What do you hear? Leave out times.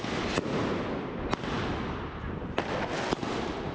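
Fireworks going off.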